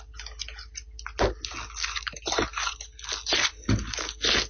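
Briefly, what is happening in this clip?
Hands squeezing, stretching and kneading a large lump of glossy slime: irregular sticky squelches and crackling pops, coming in clusters with short pauses between them.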